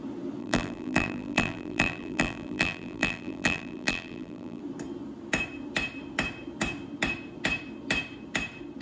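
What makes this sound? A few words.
hammer on anvil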